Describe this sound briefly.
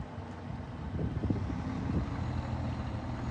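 Scania T124 tractor unit's diesel engine idling steadily.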